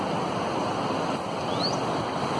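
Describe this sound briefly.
Kaveri river in flood, its fast water rushing steadily.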